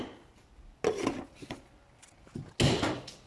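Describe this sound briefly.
Four short knocks and clunks of kitchen handling.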